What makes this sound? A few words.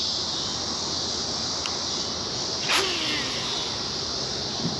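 insects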